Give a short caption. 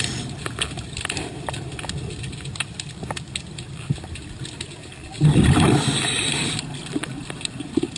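Scuba diver's regulator underwater.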